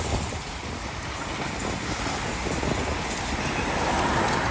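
Demolition excavator working on a concrete building: a steady, rumbling machine noise.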